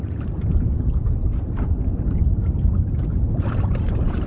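Steady wind rumble on the microphone aboard a small boat, with a few short water slaps against the hull near the end.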